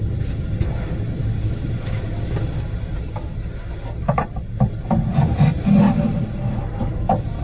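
Rubbing and knocking noises over a steady low rumble. The knocks come irregularly in the second half and are loudest about five to six seconds in.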